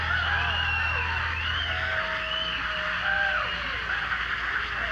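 Crowd noise between songs on a concert soundboard recording: scattered whistles and shouts from the audience over a hiss. A low amplifier hum stops about two seconds in.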